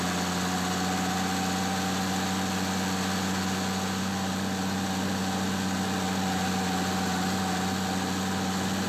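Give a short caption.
Massey Ferguson 399 tractor's six-cylinder diesel engine running at a steady speed as the tractor drives along, heard from the driver's seat.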